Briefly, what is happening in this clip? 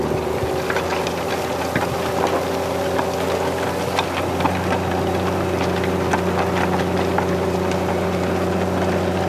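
Challenger MT765B tracked tractor's engine running steadily under load as it pulls an eight-furrow Grégoire Besson plough.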